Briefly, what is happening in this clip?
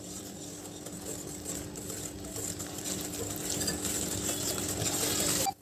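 Wire whisk stirring powdered sugar mixture in a glass bowl: a faint scratchy swishing that grows louder, with a few clicks of the wires against the glass.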